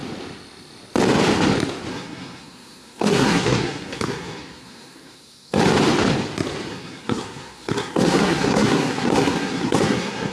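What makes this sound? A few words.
firework cake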